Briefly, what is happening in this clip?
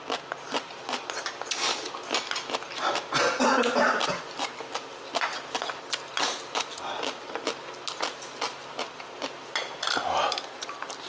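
Metal spoons and chopsticks clicking and scraping against ceramic bowls and plates during eating, many quick clicks through the whole stretch.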